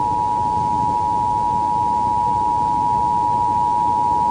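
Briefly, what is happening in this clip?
Emergency Alert System test alert played through a TV speaker: three short bursts of screeching SAME header data tones.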